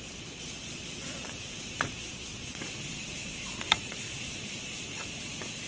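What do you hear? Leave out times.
Steady, high-pitched drone of insects, with a few short sharp clicks or snaps.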